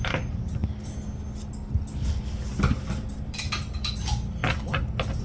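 Pokémon trading cards and a foil booster-pack wrapper being handled: irregular crinkles, rustles and light clicks, in a few clusters.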